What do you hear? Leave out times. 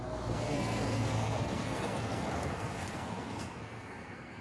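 A road vehicle driving past: a steady engine hum.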